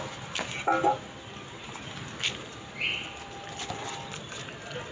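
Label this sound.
animal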